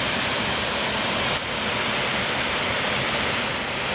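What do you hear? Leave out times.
The Falls of Foyers, a tall narrow waterfall, rushing steadily as an even hiss of falling water.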